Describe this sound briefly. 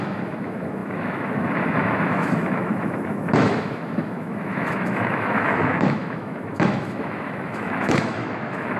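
Aerial firework shells bursting in a display.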